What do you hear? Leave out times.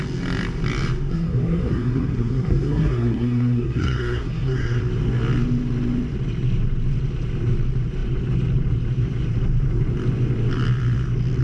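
Off-road vehicle engine running steadily.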